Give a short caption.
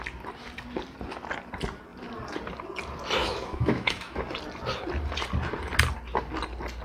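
Eating by hand at close range: irregular wet smacks and clicks of chewing and of fingers squishing and mixing rice with fish curry on the plates.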